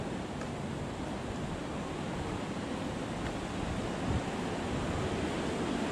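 Steady rush of a waterfall, growing slowly louder toward the end.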